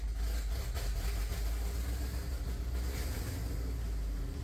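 Carbureted engine of a 1975 International dump truck running steadily with a low rumble, heard from inside the cab. On the carburetor it had to be kept running with the throttle.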